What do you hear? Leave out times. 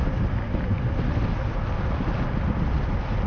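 Steady wind rushing on the microphone, mixed with the rumble of a mountain bike's tyres rolling over rough, cracked asphalt.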